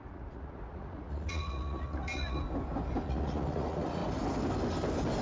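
Rumble of a passing vehicle that swells over a few seconds, with high, steady squealing tones about one and a half seconds in, and cuts off abruptly just before the end.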